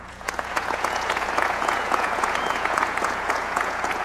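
Audience applauding, rising about half a second in and then holding steady.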